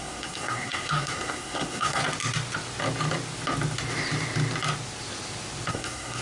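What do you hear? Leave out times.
Small screws and 3D-printed plastic parts being handled, a screw being set into a hole in the plastic tray.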